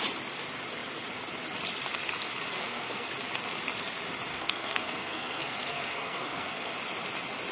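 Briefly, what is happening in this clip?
Potatoes deep-frying in a pan of hot oil.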